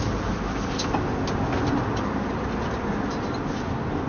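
A steady low rumble, with scattered light clicks of tongs and ceramic bowls being handled.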